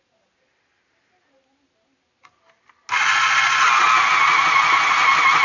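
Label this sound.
pencil sharpener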